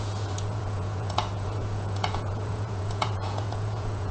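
A few separate key presses on a computer keyboard, about one a second, as a value is typed in, over a steady low electrical hum.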